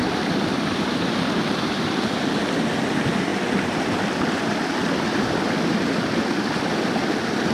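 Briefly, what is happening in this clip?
Small waterfall splashing down over rocks close by: a loud, steady rush of falling water.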